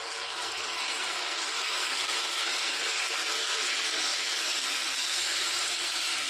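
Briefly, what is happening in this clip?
Rice-flour and potato batter balls deep-frying in a kadai of hot oil.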